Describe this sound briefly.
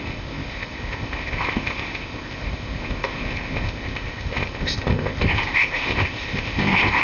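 Steady wind and water noise on deck of a boat lying at sea, with a few knocks as kayaks are handled against the boat's side.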